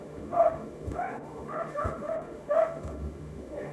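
A dog barking faintly in the background, several short barks at irregular intervals.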